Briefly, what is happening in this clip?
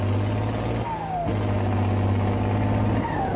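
Turbocharged MWM diesel engine of an old Fendt tractor pulling hard.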